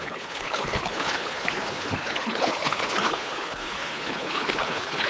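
Steady wash of sea water, an even rushing hiss with small splashes.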